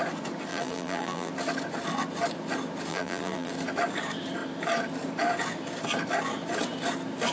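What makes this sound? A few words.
sandpaper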